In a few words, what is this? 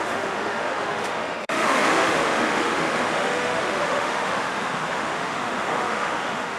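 traffic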